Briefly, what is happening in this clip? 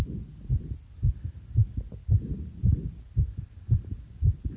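Human heartbeat, heard as close, regular low thuds of the heart of a person with a sunken chest (pectus excavatum).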